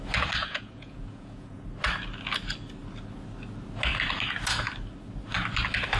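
Computer keyboard typing: keys clicking in short bursts of several strokes, with pauses between the bursts.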